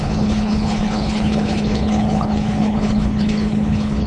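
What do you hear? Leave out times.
Bow-mounted electric trolling motor running with a steady hum.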